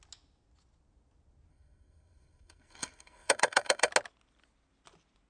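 A quick run of about eight sharp, ringing metallic clicks lasting under a second, after a few single clicks.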